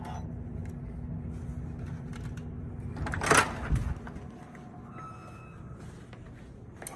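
Hotel room door being worked by its lever handle: the latch and door give one loud clunk about halfway through, after which the steady background hum is lower. A smaller click comes near the end.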